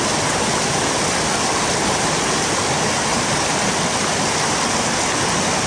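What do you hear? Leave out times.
Mountain stream rushing over rocks in shallow rapids, a steady, even roar of water.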